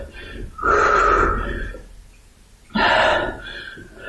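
A woman breathing hard from exertion: two breathy exhalations, about a second in and again about three seconds in, with fainter breaths at the start and near the end.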